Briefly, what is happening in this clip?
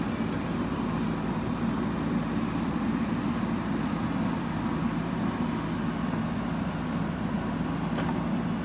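JCB 3DX backhoe loader's diesel engine running steadily while its hydraulics work the backhoe arm and bucket digging soil.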